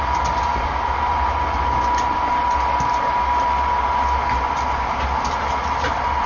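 Steady hum with a constant high whine, typical of a bubble machine's small fan motor, with scattered light clicks from the dog's claws on brick paving as it chases bubbles.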